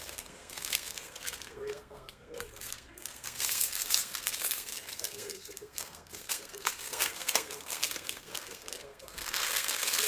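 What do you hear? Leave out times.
Foil wrappers of baseball card packs crinkling and tearing as the packs are opened and the cards handled.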